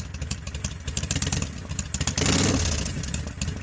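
1995 Kawasaki Vulcan 800's 805 cc V-twin engine idling with a fast, uneven exhaust beat. It is briefly revved about two and a half seconds in, then drops back toward idle.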